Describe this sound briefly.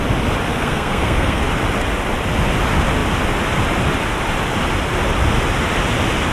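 Ocean surf breaking on a beach, heard as a steady, even wash of noise with no single wave standing out.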